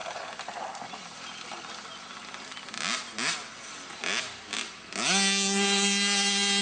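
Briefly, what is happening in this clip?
Junior motocross bikes racing past on a dirt track, their small engines revving up and down through the gears. A bike holds one steady high note as it passes close.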